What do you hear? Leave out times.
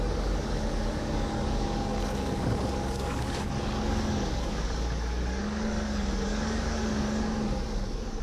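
Snowmobile engine, a Ski-Doo Skandic 900 ACE, running steadily with its pitch rising and falling a little as it travels.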